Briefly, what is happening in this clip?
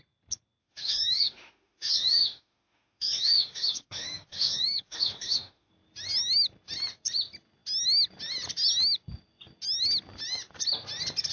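Recorded sunbird calls played as a bird lure, agitated sogon and kolibri ninja calls mixed together.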